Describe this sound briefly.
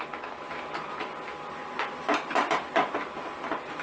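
Hand screwdriver driving screws into the plastic front cover of an Orpat OCH-1400 convector heater. Irregular clusters of clicks and ticks come from the screws turning in the plastic and the housing being handled, over a steady faint hum.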